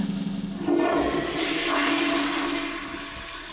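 Toilet flush: a rush of water starting about a second in and dying away gradually.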